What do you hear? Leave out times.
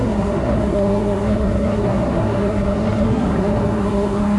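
Alfa Romeo GTV6 race car's Busso V6 engine at racing revs, heard from inside the cabin. The pitch holds or climbs slowly under acceleration and drops sharply a few times.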